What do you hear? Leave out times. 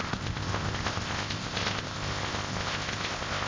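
Steady rain drumming on the tent fabric, with a few light clicks as kindling catches in the small wood stove.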